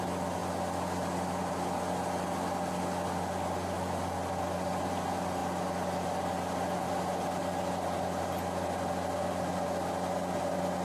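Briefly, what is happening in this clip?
Steady drone of a Bombardier Dash 8 Q400's two Pratt & Whitney PW150A turboprops and propellers heard from inside the flight deck in flight, a constant low hum under a steady rushing noise.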